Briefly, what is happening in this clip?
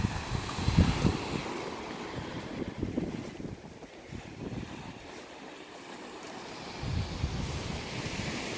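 Wind gusting against the microphone in uneven rumbling buffets, over a soft, swelling wash of sea surf.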